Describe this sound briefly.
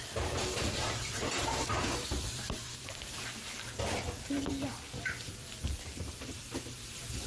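Irregular knocks, taps and rustling from things being handled close to the microphone, with a few sharp clicks.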